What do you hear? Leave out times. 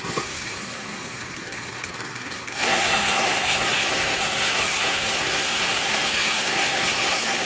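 Lenar FS 254 II compact tractor's diesel engine running, heard from some way off and slowly growing fainter.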